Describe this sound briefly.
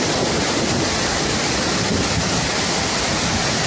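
Muddy floodwater rushing down a road in a torrent: a steady, dense rush of water noise.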